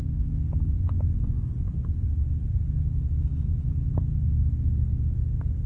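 Steady low rumble of wind buffeting the microphone, with scattered small clicks of pebbles and gravel knocking together as they are handled at the water's edge.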